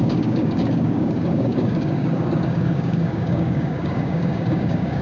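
Steady road and engine noise heard inside the cabin of a moving car, an even low rumble.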